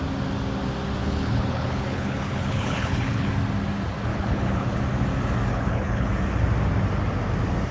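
Cars pulling out and driving off along a road: a steady engine hum with tyre and traffic noise.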